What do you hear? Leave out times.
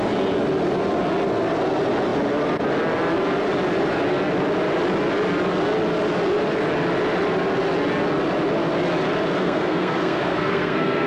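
A whole field of superkarts' two-stroke engines running together at high revs, a dense mass of many engine notes wavering in pitch without a break.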